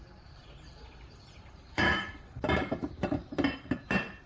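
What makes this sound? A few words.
glass lid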